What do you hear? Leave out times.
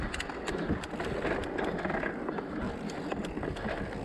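Mountain bike riding a rocky dirt trail: tyres rolling and crunching over dirt and stones.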